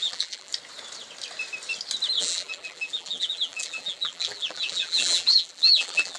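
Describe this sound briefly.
Chicken chick peeping.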